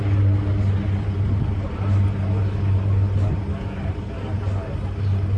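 Skydiving plane's propeller engine running with a steady, even low drone as it gets under way.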